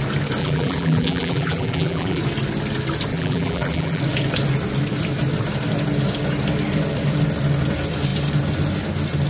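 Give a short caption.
Hot cooking water poured from a pot into a stainless steel sink, splashing steadily onto the metal and running to the drain.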